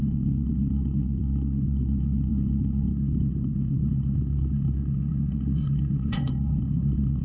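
Toyota Camry All-Trac's four-cylinder engine idling steadily, heard from beneath the car along its freshly replaced exhaust, with an even low pulse. A brief click comes about two-thirds of the way through.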